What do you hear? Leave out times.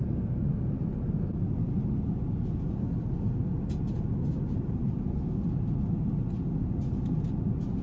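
Steady drone of a jet airliner's cabin in cruise, engine and airflow noise.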